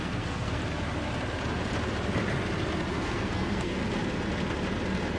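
Steady road and engine noise inside a moving vehicle's cabin, with hail and rain beating on the roof and glass.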